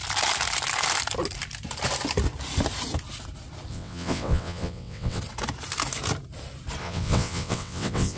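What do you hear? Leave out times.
Packing being handled: a styrofoam insert and a fabric carrying bag lifted out of a cardboard box.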